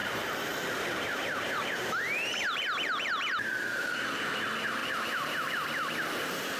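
Car alarm sounding through its cycle of tones: falling chirps about three a second, a rising whoop about two seconds in, a burst of faster chirps, a short steady tone, then the slower chirps again, over the hum of passing traffic.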